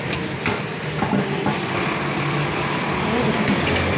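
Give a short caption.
Motorcycle fuel tank and body panels being handled and fitted onto the frame: rubbing and scraping with scattered sharp clicks and knocks.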